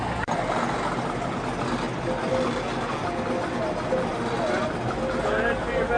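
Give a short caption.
Background chatter of people talking outdoors.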